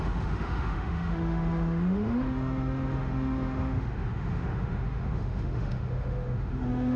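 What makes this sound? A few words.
car engine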